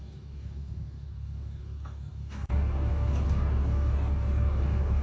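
A low outdoor rumble that slowly grows louder, then a sudden change about two and a half seconds in to steady engine and road rumble heard inside a truck's cab while driving, with a faint steady hum.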